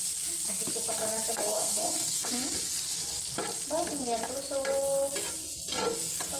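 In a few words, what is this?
frying pan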